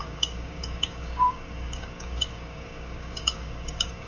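Computer mouse clicking: about ten short, sharp clicks at irregular intervals, a couple of them in quick pairs toward the end.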